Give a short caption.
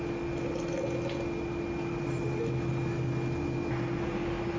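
Thick, creamy lassi pouring from a jar into clay cups, over a steady low hum.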